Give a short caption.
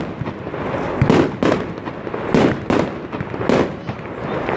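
Aerial firework shells bursting overhead.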